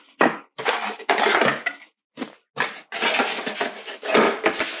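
Cardboard packaging being handled as a small box is unpacked: the cardboard insert and paper manuals scraped and rustled as they are pulled out, in a run of irregular bursts with brief pauses.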